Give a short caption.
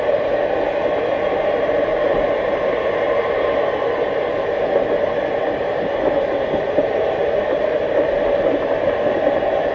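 Steady, even underwater ambient noise heard through a GoPro's waterproof housing: a hiss with a faint hum and light scattered crackles.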